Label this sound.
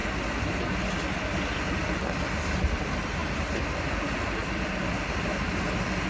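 truck engine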